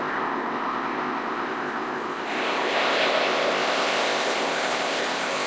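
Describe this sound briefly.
Ocean surf breaking on a stony beach.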